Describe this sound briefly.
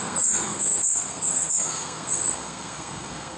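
Black redstart nestlings begging.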